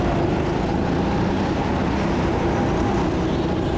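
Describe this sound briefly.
Rental go-kart running continuously on track, heard loud and close from the driver's seat.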